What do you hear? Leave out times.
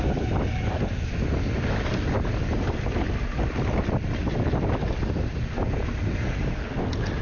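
Wind buffeting the microphone of a handlebar camera on a mountain bike riding fast down a rooty forest trail, with the bike's rattling and knocks over roots.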